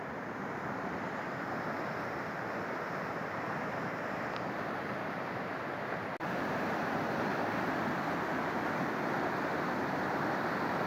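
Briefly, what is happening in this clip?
Heavy rain, a steady rushing hiss with no distinct drops.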